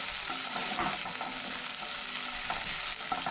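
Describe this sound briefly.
Chopped onions sizzling in hot oil in a pan as they are sautéed, with a utensil repeatedly scraping and tapping against the pan as they are stirred.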